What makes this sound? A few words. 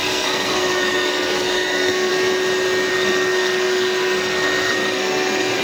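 carpet cleaner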